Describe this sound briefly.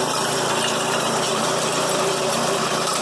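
Ground Hog walk-behind trencher's small gasoline engine running steadily under load while its digging chain cuts a trench through soil.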